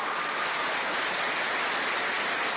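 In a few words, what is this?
applause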